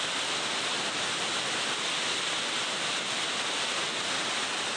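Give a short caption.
Rushing water of a mountain stream or waterfall, a steady even noise that doesn't change.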